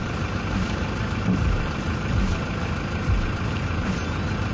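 Bass boat's outboard motor running steadily, with a few low thuds.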